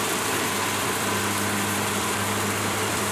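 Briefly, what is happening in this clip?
Kubota DC70 Plus crawler combine harvester running under load, its diesel engine and threshing gear making a steady loud drone.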